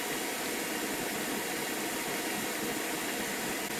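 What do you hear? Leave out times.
Shredded green papaya deep-frying in hot oil.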